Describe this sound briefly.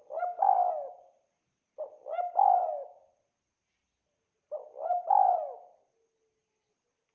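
Spotted dove cooing: about seven phrases in a row, each a short run of a few rising-and-falling coos, with clean silence between phrases.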